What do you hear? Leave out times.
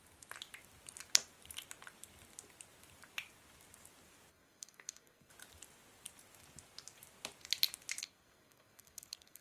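Hands rubbing thick hand lotion together: irregular sticky, wet clicks and squelching crackles, with a few brief lulls.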